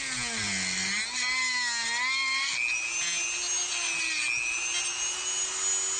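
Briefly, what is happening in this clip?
Dremel rotary tool running with a high steady whine, cutting into the housing of a Mikuni lawn mower fuel pump.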